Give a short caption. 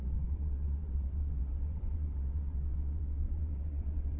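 Steady low rumble inside a car's cabin while it sits idling in stopped traffic, with a faint steady hum.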